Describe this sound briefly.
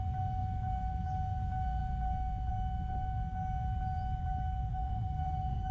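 Railway level-crossing warning alarm sounding a steady high tone with a slight regular pulse, the signal that the barrier is closed and a train is coming, over a constant low rumble.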